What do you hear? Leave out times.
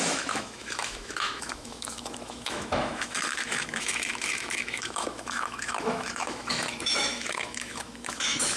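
A dachshund eating dry kibble from a stainless steel bowl: irregular crunching and chewing, with pellets and muzzle now and then clinking against the metal.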